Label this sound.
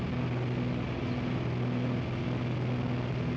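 aircraft engine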